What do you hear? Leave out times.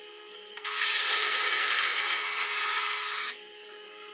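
Bandsaw cutting through a cherry and walnut hardwood block: a faint steady motor hum under the hiss of the blade in the wood.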